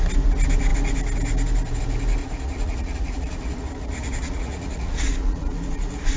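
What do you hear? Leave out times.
Coloured pencil rubbing and scratching steadily across paper as leaves are shaded in.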